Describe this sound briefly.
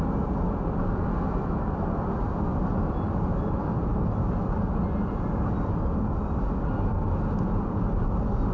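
Steady road and engine noise inside the cabin of a smart fortwo on the move, a deep even rumble without a clear pitch.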